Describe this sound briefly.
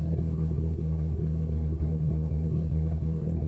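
Mitsubishi Evo X GSR's turbocharged 2.0-litre four-cylinder engine, fitted with GSC S2 camshafts and running on ethanol, idling steadily during its cold-start warm-up, heard at the exhaust tip.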